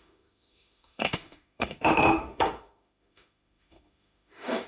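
Kitchen dishes and a pot being handled: two short knocks about a second in, then a louder clatter lasting under a second, and one more short knock near the end.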